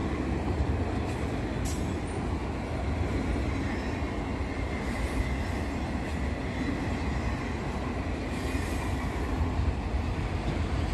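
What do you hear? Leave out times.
A train's cars rolling past on the rails: a steady, heavy rumble of wheels on track, with a faint high-pitched wheel squeal and a few sharp clicks from the rail joints.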